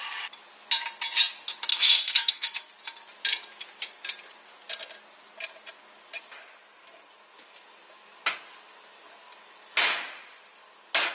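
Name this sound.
metal parts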